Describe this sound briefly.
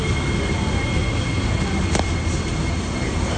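Interior of an SMRT C751B (Kawasaki–Nippon Sharyo) metro car braking to a stop at a station: a low, steady rumble.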